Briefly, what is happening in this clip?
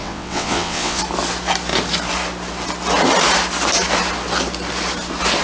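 Cardboard shipping box and the items packed in it being handled by hand: soft rustling, scraping and light knocks of cardboard against cardboard.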